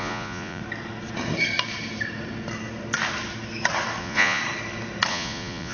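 Badminton rackets striking a shuttlecock in a fast doubles rally: about seven sharp hits, spaced roughly half a second to a second apart, with short high squeaks between them.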